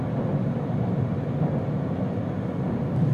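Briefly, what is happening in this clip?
HC85 hybrid express train running at speed, heard from inside the passenger car.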